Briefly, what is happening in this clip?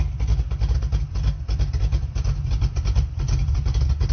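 1951 Chevrolet pickup's engine running with a steady low drone.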